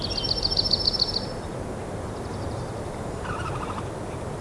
Soundscapes > Nature
AMBLake DorothyLake Dusk, Birds, Lapping Water, Distant Wind ShaneVincent PCT25 20250718
General lake ambience, taken at dusk. Birds, lapping water. This recording, along with the others in this pack, were taken during a 50-day backpacking trip along a 1000 mile section of the Pacific Crest Trail during the summer of 2025. Microphone: AKG 214 Microphone Configuration: Stereo AB Recording Device: Zoom F3 Field Recorder
birds, dusk, lake